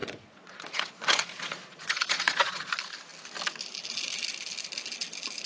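Rummaging through a plastic tackle box of lures: a few sharp clicks and knocks, then a stretch of crackling, rustling handling noise.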